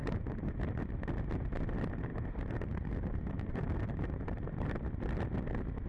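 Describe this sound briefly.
Steady loud wind rumble on the microphone of a camera riding on a motorbike, with the bike's engine and its tyres on the wet road beneath it.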